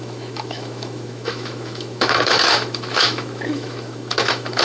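Hard plastic clicking and rattling as a Nerf blaster and its parts are handled: a burst of quick clicks about two seconds in, a single click about three seconds in, and another burst near the end.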